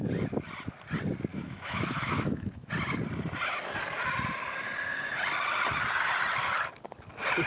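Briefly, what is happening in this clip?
Brushless electric motor of a UDIRC Breaker Drift Truck Pro 1601 RC car whining as it accelerates and eases off in repeated passes, the pitch rising and falling with the throttle, over the rush of its tyres on tarmac.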